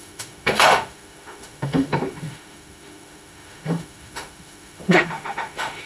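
A dog barking indoors: one loud bark about a second in, then a few quieter ones.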